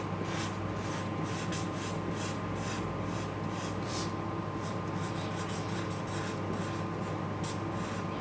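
Felt-tip marker rubbing on paper in quick short strokes while colouring in, a soft scratching several times a second, over a faint steady hum.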